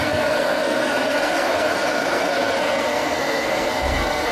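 Handheld hair dryer running steadily, blowing into a water-soaked leather handbag: an even rush of air with a motor whine in it that shifts slightly higher about halfway through.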